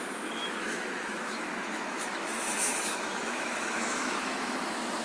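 Steady engine drone of machinery or vehicles running nearby, with no clear change in pitch or level.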